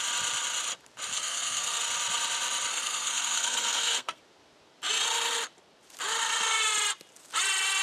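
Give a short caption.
Electric winch motor whining as it pulls a felled tree. It cuts out and restarts several times in short pulls, and its pitch sags and wavers as it strains under the load.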